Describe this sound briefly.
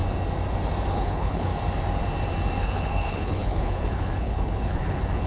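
Jet airliner engines running, a steady low rumble with a thin high whine held over it.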